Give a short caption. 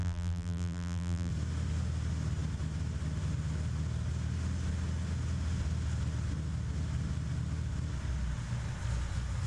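Dodge truck's carbureted eight-cylinder engine idling steadily, running on an MSD 6AL-2 ignition with the distributor's advance locked out, while the base timing is set to 36 degrees.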